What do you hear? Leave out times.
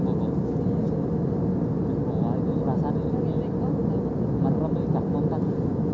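Steady roar of a jet airliner's cabin in cruise flight, engine and airflow noise heavy in the low end. Faint voices murmur under it at times.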